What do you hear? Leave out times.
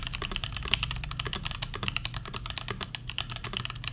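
Fast, continuous typing on an Exclusive E6.5 mechanical keyboard with lubed Boba U4T tactile switches on a brass plate in an O-ring mount, under GMK ABS keycaps.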